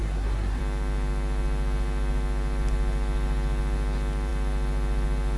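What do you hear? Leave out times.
Steady electrical mains hum: a low buzz with a ladder of evenly spaced overtones, unchanging throughout.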